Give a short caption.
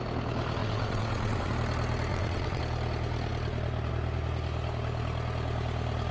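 Diesel engine of a work machine running steadily at a low, heavy note, its note shifting briefly a couple of times.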